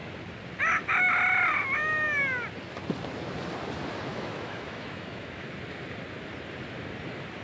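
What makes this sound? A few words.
rooster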